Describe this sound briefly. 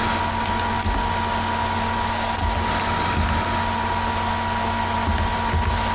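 Computer keyboard being typed on: scattered, irregular key clicks as a name is entered letter by letter, over a steady electrical hum.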